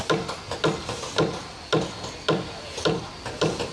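Rhythmic knocking: sharp strikes at an even pace of about two a second, each a dull thud with a click on top, like repeated hammer blows.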